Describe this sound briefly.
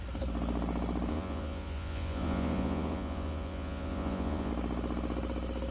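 Air-cooled 2007cc flat-four engine with twin Weber 48 IDA carburettors in a 1973 VW Beetle 1303S, running hard while driving.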